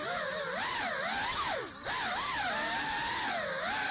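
GEPRC Cinelog 35 cinewhoop's four brushless motors and ducted propellers whining, the pitch swooping up and down quickly as the throttle changes. About halfway through, the throttle drops briefly, so the whine falls low and quieter, then climbs back.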